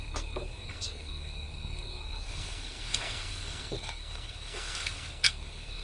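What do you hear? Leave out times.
Crickets chirping in a steady high-pitched trill over a low rumble, with scattered sharp clicks.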